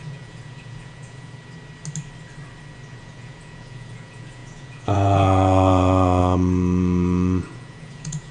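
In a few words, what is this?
computer mouse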